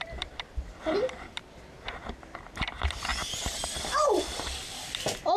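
A small toy quadcopter drone's motors whir for about two seconds, then cut off with a knock as it drops. Scattered light clicks come before it, and short children's voices and an excited shout come near the end.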